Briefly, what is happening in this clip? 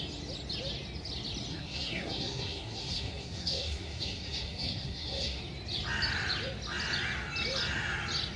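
Many small birds chirping and twittering over one another without pause.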